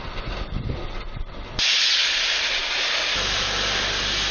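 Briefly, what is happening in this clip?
Hypertherm plasma cutter cutting a round hole through steel deck plate.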